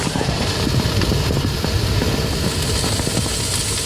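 Rain falling on a lavvu tent's flysheet: a dense spread of small irregular drop ticks over a steady hiss and a low rumble.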